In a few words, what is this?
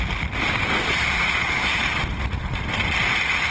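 wind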